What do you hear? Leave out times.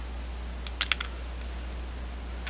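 Small sharp clicks and taps from resistors being handled and their wire leads pushed into a plastic solderless breadboard.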